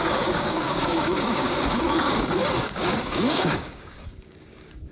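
Sur-Ron X electric dirt bike climbing steep dirt single track under heavy throttle: motor whine mixed with chain and tyre noise over the trail. The noise cuts off about four seconds in as the bike stops.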